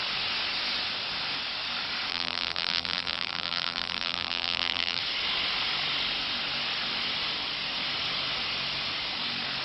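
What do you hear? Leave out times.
High-pressure water jet from a pressure-washer lance blasting rust and dirt off a large metal pipe: a steady, loud hiss of spray, with a faint low hum underneath.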